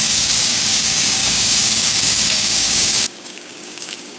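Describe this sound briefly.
Beef tripe and small intestine sizzling and spitting on a hot stone-coated griddle as they grill.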